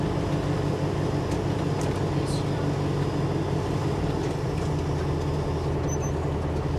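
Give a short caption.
MAN KAT1 army truck's diesel engine running steadily at low speed, heard from inside the cab as the truck rolls over a gravel road, with tyre and road noise underneath.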